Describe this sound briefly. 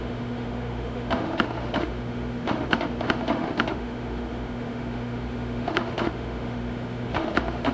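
Eastern chipmunk cracking sunflower seed shells with its teeth.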